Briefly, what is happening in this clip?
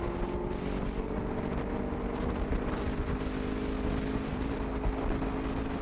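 A Kawasaki Z900 inline-four and a Ninja 300 parallel twin with aftermarket exhausts running at steady road speed, their engine note slowly sinking.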